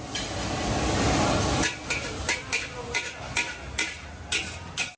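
Metal ladle clanking and scraping against a hot steel wok, about three strikes a second from about two seconds in, over a steady hiss of frying.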